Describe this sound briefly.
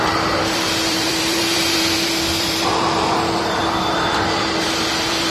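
Vacuum cleaner running steadily, with a hose, metal wand and floor nozzle drawn over concrete stair treads.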